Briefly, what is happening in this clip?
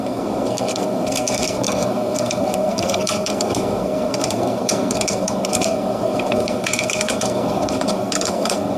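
Small irregular metallic clicks and taps of needle-nose pliers and a punch against a Browning Buck Mark pistol's frame, as a pin is worked back into the trigger assembly. A steady faint hum runs underneath.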